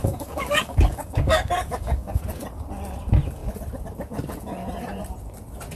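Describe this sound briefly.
Hens clucking while feeding among a crowd of rabbits, with scattered sharp taps and rustles from pecking and nibbling at the feed.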